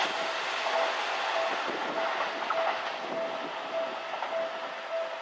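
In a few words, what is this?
train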